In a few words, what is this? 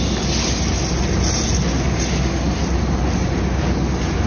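frying oil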